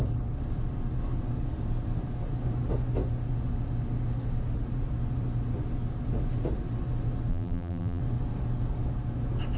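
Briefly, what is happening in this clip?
Inside an electric express train car drawing to a stop and standing at a station platform: a steady low hum of the car's running equipment.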